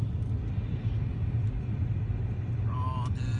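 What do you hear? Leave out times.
Honda Civic engine running with road noise heard from inside the cabin.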